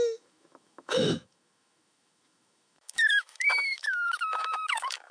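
A child's voice making wordless character noises. It opens with a long, loud held whine that sags at the end, then a short falling groan, then a run of high-pitched squeaky tones in steps.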